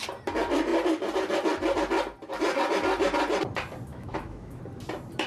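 Hand file rasping back and forth in a freshly drilled hole in a metal dash panel, opening the hole out. It runs in quick rough strokes for about three seconds, then turns to quieter scraping with a few light clicks.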